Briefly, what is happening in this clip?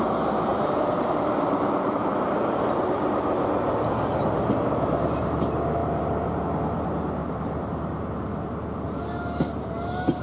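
British Rail Class 43 HST diesel power car pulling away.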